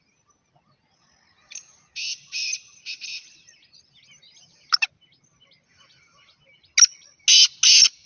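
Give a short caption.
Black francolin calling.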